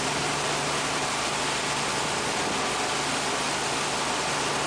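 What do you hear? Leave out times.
Boat's engine running steadily under way, a constant low drone, with the rushing hiss of the wake churning behind the stern.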